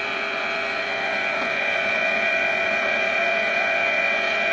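Oberhof Breth C-34 planetary stand mixer running on its first speed, its motor giving a steady whine as the dough hook kneads flour and liquid into dough.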